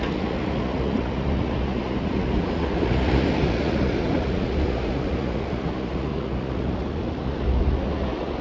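Sea waves washing against a rocky shore, with wind buffeting the microphone. The surf swells up about three and a half seconds in, and a gust thumps on the microphone about seven and a half seconds in.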